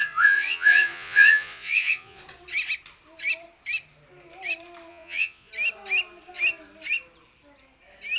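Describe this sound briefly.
A Javan myna calling.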